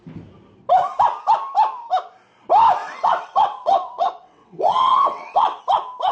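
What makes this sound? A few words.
laughter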